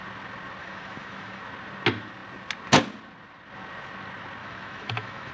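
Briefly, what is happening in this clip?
A few short, sharp metal knocks and clinks.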